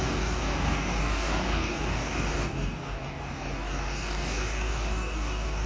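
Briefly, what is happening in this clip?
Heavy diesel farm machinery running during maize silage chopping, forage harvesters and tractors, with a steady deep engine drone.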